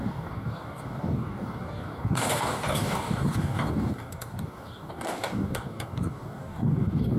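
Wind rumbling on the microphone, with a burst of hiss about two seconds in. A sharp click near five seconds in, then a few fainter ones, come from the wooden level-crossing gates being worked by hand.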